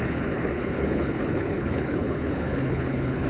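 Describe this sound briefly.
Diesel train engine running at a distance, a steady low drone that swells and eases a little as the train approaches.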